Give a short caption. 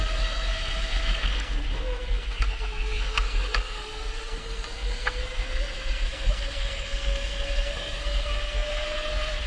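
Electric go-kart motor whining at racing speed, its pitch rising and falling again and again with the kart's speed, over a steady low rumble.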